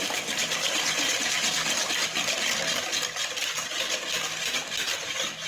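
Wire whisk beating a liquid egg-and-sugar batter in a bowl: a fast, even clicking of the wires against the bowl.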